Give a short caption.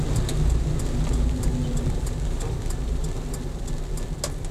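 Car interior noise picked up by a dash camera's built-in microphone: a steady low rumble of the engine and tyres on a wet road while driving in traffic.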